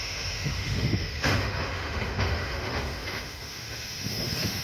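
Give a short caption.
Steady hiss of wind and the low rumble of vehicles on a snow-covered highway during a multi-vehicle pileup.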